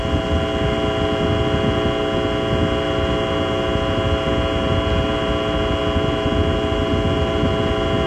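Saturn V's five F-1 engines heard in flight about half a minute after liftoff: a steady low rumble, with a steady whine of several pitches held above it.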